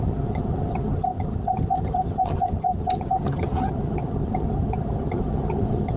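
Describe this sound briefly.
Car cabin noise of low road and engine rumble, with the turn-signal indicator ticking steadily.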